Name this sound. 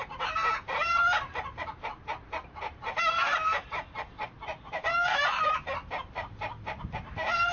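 chicken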